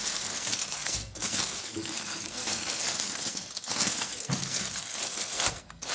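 Aluminium foil crinkling and crumpling as it is folded and pressed around a whole cauliflower, with a brief pause near the end.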